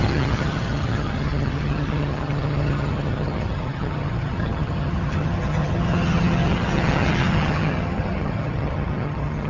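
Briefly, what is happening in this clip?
Road traffic on a wide city street: a steady rumble of cars driving past, swelling as vehicles pass.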